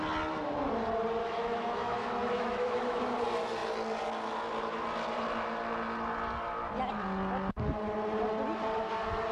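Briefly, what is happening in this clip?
Racing car engines running at sustained high revs, a steady drone with slow slight rises and falls in pitch.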